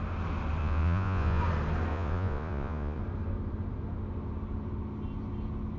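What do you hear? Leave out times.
Diesel tractor engines running steadily, with a New Holland 7940 tractor driving past close by.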